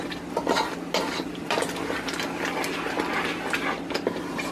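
Wooden spoon stirring thick, simmering tomato paste in a pot, with irregular pops and clicks from the bubbling paste and the spoon against the pot.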